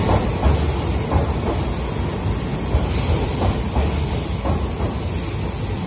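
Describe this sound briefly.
A JR East E657 series electric limited express train arriving at a station platform and rolling past at slowing speed.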